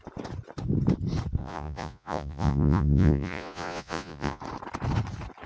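Hiking boots crunching step after step in packed snow on a trail, several steps a second, over a low rumble.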